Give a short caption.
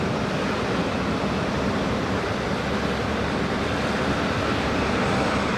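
Steady rushing of ocean surf and wind mixed with road traffic.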